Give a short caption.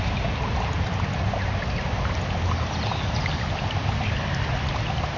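Running water, a steady, continuous trickle and splash, as from a garden pond's water flow.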